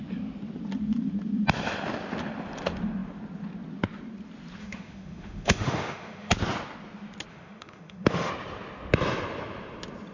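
Shotgun fire on a driven pheasant shoot: a scatter of shots from the line of guns, many faint and distant, several loud and close, each loud one trailing off in a rolling echo. Two of the loudest come close together about five and six seconds in.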